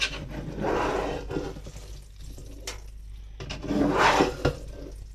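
A spatula scooping and turning cooked rice in a nonstick wok: two rustling scrapes, about half a second in and about three and a half seconds in, with a few light clicks of the spatula against the pan.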